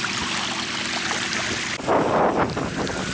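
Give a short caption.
Muddy floodwater rushing and swirling past stacked concrete road slabs and over a sand road as the flood washes the embankment out.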